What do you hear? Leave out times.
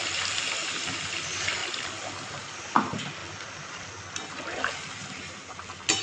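Water poured into a kadai of hot fried mustard paste, trickling and hissing.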